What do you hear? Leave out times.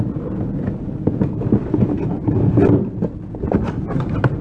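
Cardboard boxes of data cable being handled close to the microphone: irregular knocking, scraping and rustling of cardboard and cable.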